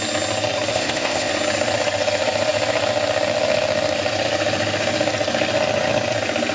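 Electric hand mixer running steadily, its twin wire beaters whisking eggs and ghee in a plastic bowl. The motor falters briefly near the end, then carries on.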